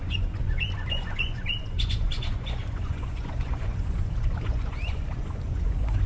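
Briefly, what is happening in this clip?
Birds calling over a steady low rumble.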